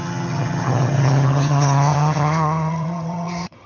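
Rally car engine running hard and loud at close range, its pitch climbing steadily as it accelerates. It cuts off suddenly near the end, leaving a fainter engine sound.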